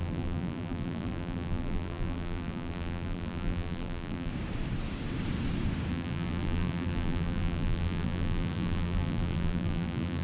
坂里國民小學, Beigan Township - sound of the waves
Sound of the waves, Very hot weather, Chicken sounds from afar
Zoom H6 XY